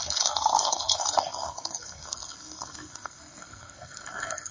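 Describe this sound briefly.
Hot milky tea poured in a stream from a metal pan into a ceramic mug.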